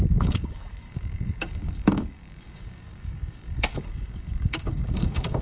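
Kayak paddle strokes splashing in the water, with several sharp knocks and drips, over a steady low rumble.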